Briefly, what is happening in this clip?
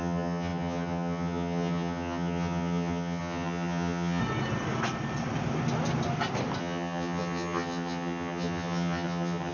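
Car engines running.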